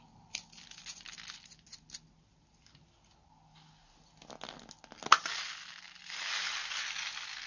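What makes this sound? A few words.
foam beads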